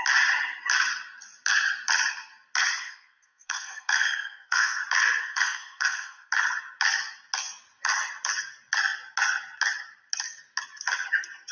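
Basketball bouncing on a hardwood gym floor in a steady dribble, about two bounces a second with a short pause about three seconds in. Each bounce rings in the gym's echo.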